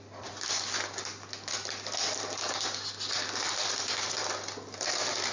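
Plastic packaging crinkling and rustling as it is handled, in quick irregular small crackles.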